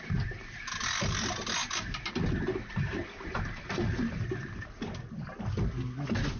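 Knocks and bumps on a fishing boat, with a brief hissing rush about half a second in.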